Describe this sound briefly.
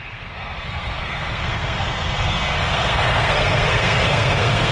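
Jet airliner passing close by on the airport runway.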